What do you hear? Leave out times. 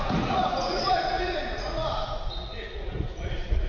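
Futsal ball being kicked and bouncing on the wooden floor of a large, echoing sports hall, as repeated sharp knocks, with voices calling around the court.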